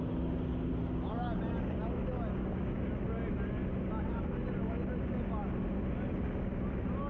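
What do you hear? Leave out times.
Propeller airplane's piston engine running steadily, heard from inside the small cabin.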